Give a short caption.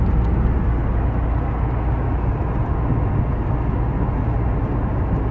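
Car cruising on a motorway, heard from inside the cabin: a steady low rumble of road and engine noise.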